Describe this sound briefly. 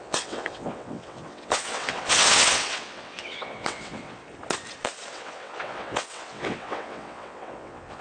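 Firecrackers and fireworks going off: a string of sharp bangs at irregular intervals, some loud and close, others faint and distant.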